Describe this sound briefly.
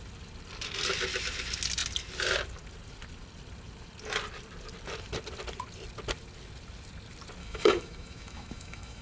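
Water splashing as Japanese pond turtles feed on food floating at the surface.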